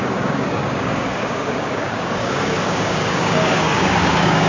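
Street traffic noise with a vehicle engine running steadily, growing a little louder after about two seconds, and a murmur of people's voices.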